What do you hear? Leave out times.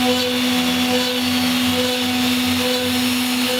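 A CNC-1212 router spindle runs at a steady pitch while a small end mill cuts an aluminium gear.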